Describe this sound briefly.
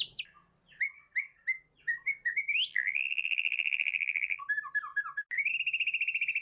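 White-rumped shama (murai batu) singing loudly in a cage: fast rattling trills of rapidly repeated notes, with whistled upward glides and slurred phrases, broken by short pauses.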